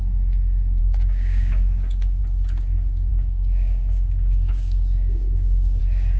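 Steady low rumble, with faint scattered clicks and rustles from cables being handled.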